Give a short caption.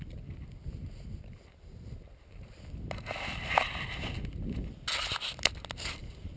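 Low, uneven rumble of wind and movement noise on the microphone while travelling along the road.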